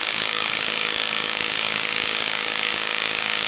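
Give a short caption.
Milwaukee M12 Stubby 1/2-inch cordless impact wrench hammering steadily at speed 3, driving a 6-inch lag screw into a solid wood round.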